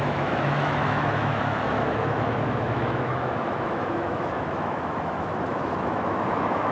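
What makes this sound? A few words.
train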